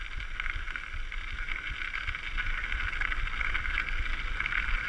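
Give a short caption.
Wind buffeting the microphone and the running noise of a mountain bike rolling fast down a gravel track.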